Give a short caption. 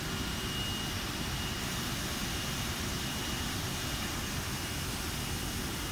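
Steady loud machinery noise of a running water-bottling line with its bottle conveyors, with a faint steady high whine held throughout.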